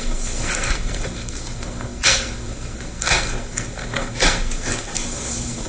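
Three sharp plastic clicks about a second apart, with lighter ticks between them, from cable connectors being handled and pressed onto the motherboard of an open-frame GPU mining rig.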